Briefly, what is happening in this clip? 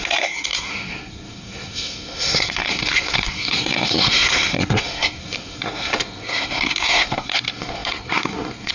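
Handling noise right at the microphone: rapid clicks, taps, knocks and rubbing as a toddler grabs and bumps the camera, in two busy flurries with a quieter moment between.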